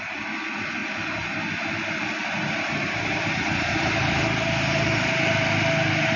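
Mitsubishi Fuso HD truck's diesel engine pulling up a hill, growing steadily louder as the truck approaches, with a steady whine coming in near the end.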